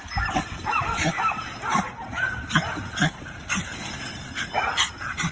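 Dogs yipping and whimpering, mixed with repeated sharp clinks of a heavy chain dragged over concrete by a dog.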